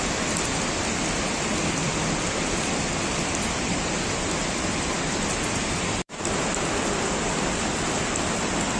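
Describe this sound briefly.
Steady rain falling, an even hiss with faint scattered drop ticks.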